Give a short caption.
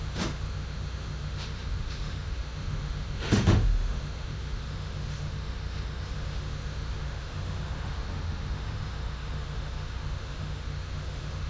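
Steady low hum.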